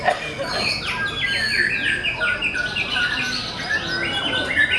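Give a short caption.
Several white-rumped shamas (murai batu) singing at once, a dense, unbroken tangle of quick, overlapping whistled notes and trills.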